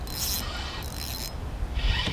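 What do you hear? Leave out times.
Spinning reel being worked by hand: several short rasping whirs of the reel's gears and line.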